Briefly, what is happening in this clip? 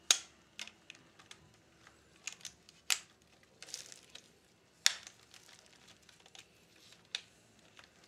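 Scattered sharp clicks and taps of small plastic parts being handled and pressed into a cassette recorder's chassis, with light rustling between them.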